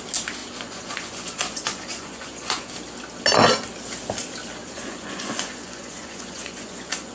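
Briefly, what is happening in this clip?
Cardboard shipping box and its packing being handled and opened: scattered rustles, taps and small knocks.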